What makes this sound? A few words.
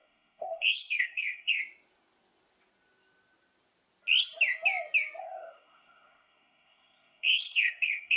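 thrush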